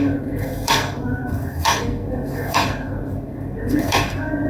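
Kitchen knife chopping cucumber on a cutting board: six sharp knocks of the blade hitting the board, about one a second, over a steady low hum.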